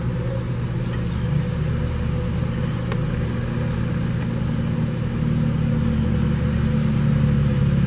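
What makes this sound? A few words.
engine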